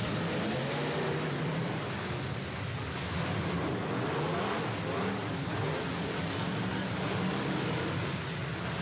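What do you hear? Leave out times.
Several demolition derby cars' engines running loudly together, revving up and down as the cars drive and ram each other.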